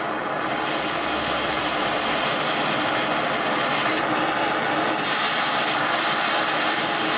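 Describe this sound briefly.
Handheld gas blowtorch burning with a steady hissing roar as its flame heats a small steel bolt to break the Loctite free.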